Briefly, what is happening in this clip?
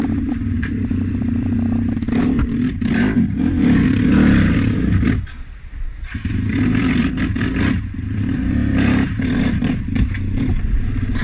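Dirt bike engines running, one revving as a green dirt bike is pushed and heaved over rocks at a stream crossing, with clattering knocks.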